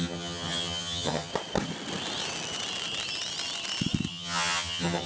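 Fireworks display: aerial shells going off in a string of sharp bangs at irregular intervals, with a brief hissing burst about four and a half seconds in.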